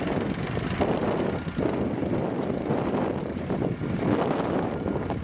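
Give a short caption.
Mahindra 4530 tractor's 2.4 L three-cylinder diesel engine running steadily while the tractor is driven about.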